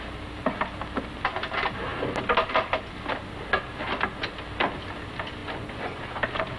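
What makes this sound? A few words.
rummaging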